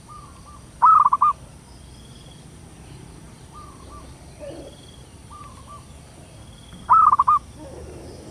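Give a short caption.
Female zebra dove (perkutut) cooing, the call used as a lure.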